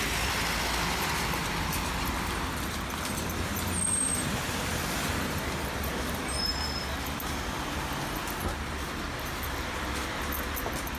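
Street traffic passing on a city road: a steady rumble of engines and tyres, with brief faint high chirps about three and a half and six and a half seconds in.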